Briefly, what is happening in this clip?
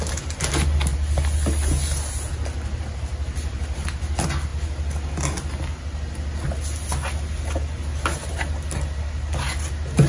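Parcels being opened by hand: a plastic mailer crinkling and rustling with scattered taps.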